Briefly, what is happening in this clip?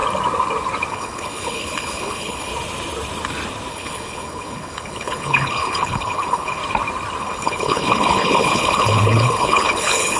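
Scuba diver's exhaled breath bubbling out of a regulator, heard underwater.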